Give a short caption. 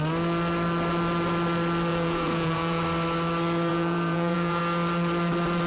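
Aquacraft Swamp Dawg RC airboat's brushless motor and air propeller, heard from on board, running with a steady high whine.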